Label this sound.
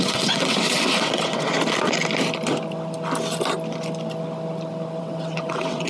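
cereal bag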